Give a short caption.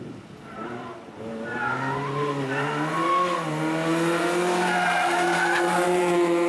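Ford Puma race car's four-cylinder engine revving hard and backing off again and again as it weaves through a cone slalom, its pitch climbing and falling with each throttle change.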